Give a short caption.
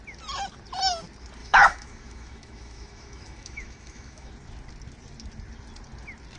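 Bulldog puppy whining in a run of short, falling yelps.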